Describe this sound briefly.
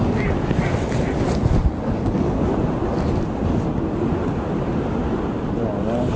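Steady wind noise buffeting the microphone.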